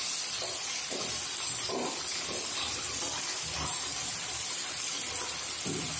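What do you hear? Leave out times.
Chicken pieces frying in oil in a metal kadai: a steady sizzle with a few faint pops.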